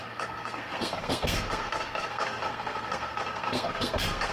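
Red Wing 1/3-scale model hit-and-miss engine, a single-cylinder engine with CDI ignition, running at about 230 rpm. It fires with a sharp bang three times, at the start, about one and a half seconds in and near the end, and coasts between firings with a light regular ticking, the uneven spacing of the firings being the hit-and-miss governor at work.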